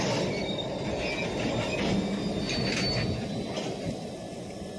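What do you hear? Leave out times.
Train wheels clicking over rail joints as railway cars roll slowly along.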